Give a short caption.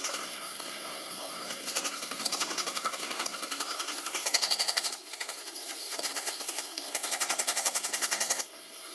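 A small electric power tool cutting into the base of a turned wooden piece, its motor running with a high steady whine.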